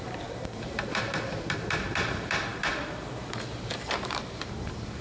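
Plastic ingredient bag being handled and folded, crinkling in a quick run of sharp crackles about a second in, with a few more near the end.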